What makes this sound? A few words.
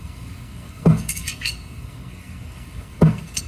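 throwing knife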